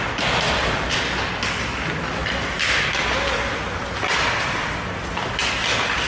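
Ice hockey play: a series of sharp knocks and thuds, about six, from sticks, puck and boards, over the steady noise of the rink.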